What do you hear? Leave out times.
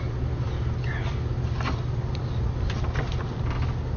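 Scattered light metal clicks and knocks as an engine mount bracket and its bolt are handled and worked into line by hand, over a steady low hum.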